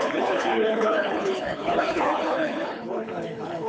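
Chatter: several people talking over one another in conversation, no single voice standing out.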